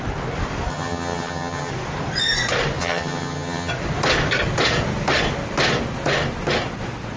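Large Chinese cleaver chopping a whole cooked chicken through the bone on a wooden chopping block. About nine sharp chops come in a run from about two and a half seconds in, roughly two a second.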